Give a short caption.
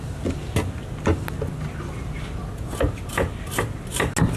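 Cleaver chopping on a wooden cutting board: sharp knocks in irregular runs and clusters as ingredients are sliced.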